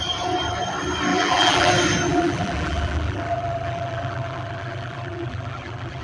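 MBTA commuter rail train running past along the platform and pulling away: a steady low rumble of wheels on rail with a thin steady whine, swelling to a rush of noise about one and a half seconds in, then easing as the train and its diesel locomotive draw off.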